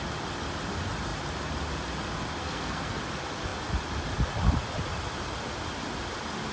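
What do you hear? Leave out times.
Steady low background rumble of road traffic at a level crossing with the barriers down, with no crossing alarm or train heard.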